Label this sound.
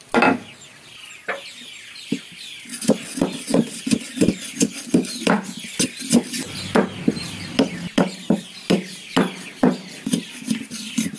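blade chopping bamboo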